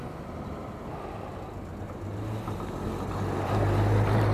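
An old pickup truck's engine running as it drives up and passes close by, a steady low hum that grows louder over the last two seconds.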